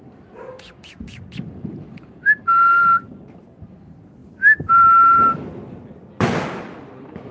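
Two short whistles about two seconds apart, each a quick upward flick into a steady held note. Near the end comes a single sharp bang that dies away quickly.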